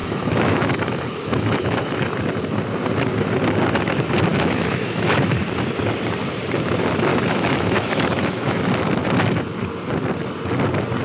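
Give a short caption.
Wind rushing over the microphone of a camera on a moving motorcycle, with irregular gusts, over a steady bed of engine and road noise.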